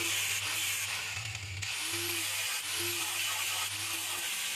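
Small electric power tool whirring steadily, with a brief dip about one and a half seconds in.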